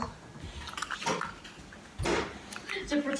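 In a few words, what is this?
child voice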